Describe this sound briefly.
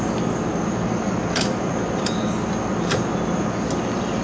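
Awning's metal mounting brackets and vinyl cover being fitted onto a truck's roof rack: several sharp clicks and knocks.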